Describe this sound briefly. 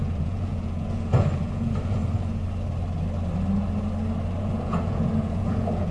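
Diesel engine of a loaded Mitsubishi Canter dump truck running steadily at low revs as it crawls through a shallow river.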